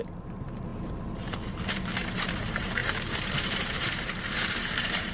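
A thick smoothie slurped through a straw: a continuous crackly, sputtering suck that starts about a second in, over a steady low hum.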